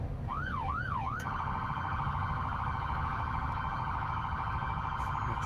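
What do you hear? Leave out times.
Ambulance siren heard from inside the cab.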